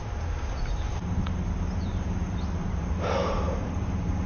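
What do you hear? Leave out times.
Low rumble of wind and handling on the microphone on an open common.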